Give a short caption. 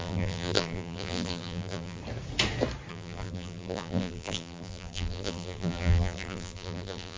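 People eating rice and curry with their hands: quiet chewing and mouth noises, with scattered soft clicks and scrapes of fingers mixing rice on steel plates.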